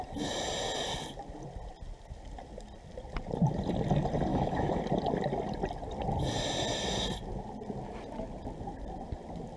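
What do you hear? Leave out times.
Scuba diver breathing through a regulator underwater.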